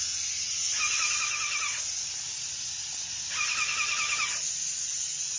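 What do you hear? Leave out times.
Airless paint sprayer's gun hissing steadily as it sprays paint.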